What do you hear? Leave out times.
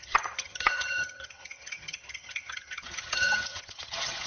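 A fork clinks and taps against a ceramic bowl as eggs are beaten.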